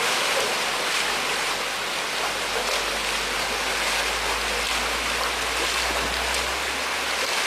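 Steady rush and slosh of stream water with small splashes as a runner wades through it in the shallows along a bridge wall.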